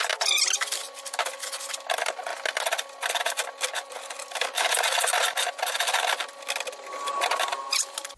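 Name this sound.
copper wire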